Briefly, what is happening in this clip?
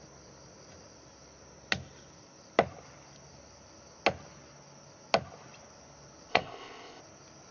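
Wood being chopped with a blade.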